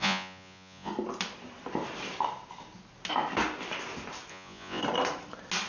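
Freshly lit kindling fire crackling in the firebox of a wood cook stove, with a string of sharp, irregular pops.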